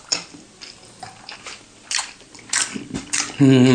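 Close-up eating sounds: scattered wet lip smacks and chewing clicks from someone eating beef in soup, then a brief hummed vocal sound near the end.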